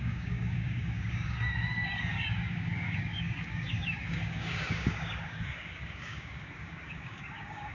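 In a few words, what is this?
rooster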